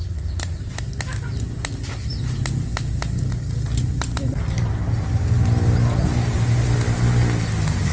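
Charcoal fire crackling with sharp pops under chickens on a wire grill, over a low rumble. About five and a half seconds in, marinade poured from a wok onto the hot chickens adds a sizzling hiss, while a low humming tone runs for a few seconds midway.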